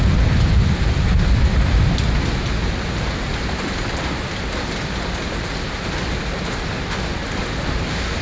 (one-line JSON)
{"title": "Beitou - Thunderstorm", "date": "2013-06-04 12:25:00", "description": "Thunderstorm, Sony PCM D50 + Soundman OKM II", "latitude": "25.14", "longitude": "121.49", "altitude": "23", "timezone": "Asia/Taipei"}